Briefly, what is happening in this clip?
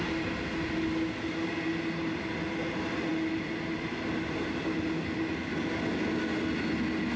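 Empty coal hopper wagons of a long freight train rolling slowly past: a steady rumble of steel wheels on rail, with a constant tone running through it.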